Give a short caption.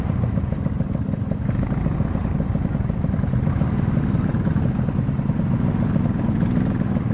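Motorcycle engine idling close by with a steady, rapid pulse.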